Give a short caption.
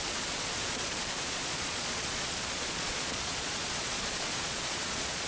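Loud, steady static hiss like white noise, unchanging throughout and strongest in the high end.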